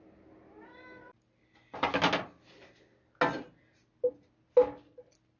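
Wooden spoon stirring butter in a saucepan: a few separate scrapes and knocks against the pan, the sharpest a ringing knock about four and a half seconds in.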